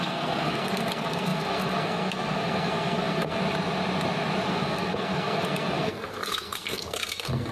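Soup cooking in a saucepan, a steady wet sizzle with spoon stirring. About five and a half seconds in come a few clicks and knocks as the blender jar is set on its base, and near the end the blender motor starts with a steady hum.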